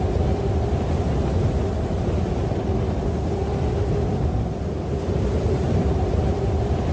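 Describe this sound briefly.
Snowstorm wind buffeting the microphone: a loud, steady low rumble.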